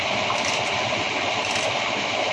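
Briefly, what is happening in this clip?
Chopped onion being tossed and mixed by hand in a bowl.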